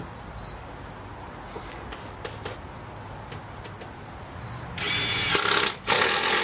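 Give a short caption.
Cordless drill driving screws into wood. It gives a few short blips.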